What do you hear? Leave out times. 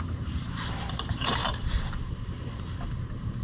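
A T-handle Allen key turned by hand in case saver bolts on an ATV engine: scattered light metallic clicks and scrapes at irregular intervals, over a steady low rumble.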